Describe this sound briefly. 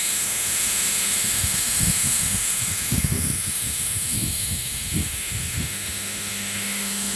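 A 5000 W industrial smoke machine in a flight case firing fog.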